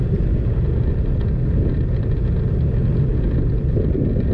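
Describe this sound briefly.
Jet boat engine running hard and steadily, with rushing water and wind noise, its pitch shifting a little as the throttle changes.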